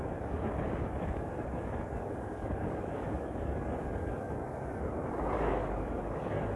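Road and traffic noise from driving close behind a moving coach bus, heavily buffeted by wind on the microphone. A brief louder swell comes about five and a half seconds in.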